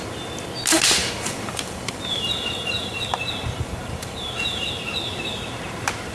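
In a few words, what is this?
rifle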